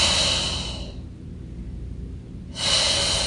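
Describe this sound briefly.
A woman's audible breaths during an abdominal Pilates exercise.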